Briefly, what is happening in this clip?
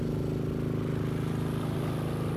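Motorcycle engine running at a steady pitch under way, over a hiss of wind and road noise.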